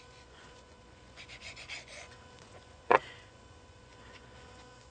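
Soft rustling as raw bacon strips are handled and pulled apart by hand, with one short, sharp breath through the nose about three seconds in, over a faint steady hum.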